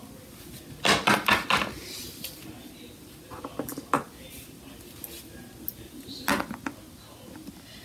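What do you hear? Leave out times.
Small plastic toy figures being handled and set down on a hardcover book.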